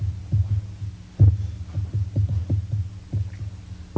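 Footsteps of several people walking across the floor: irregular low thuds, a few a second, the heaviest about one and a half seconds in. A steady electrical hum runs underneath.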